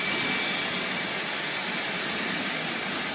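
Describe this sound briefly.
Sammic SL1200BP hood-type commercial dishwasher running its automatic wash cycle.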